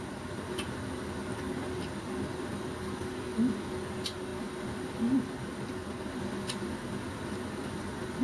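Steady whirring hum of an electric fan. Over it come three short hummed 'mm' sounds and a few sharp mouth clicks from eating grapes.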